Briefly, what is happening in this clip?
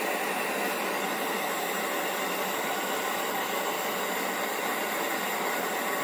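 Gas blowtorch flame burning with a steady rushing noise.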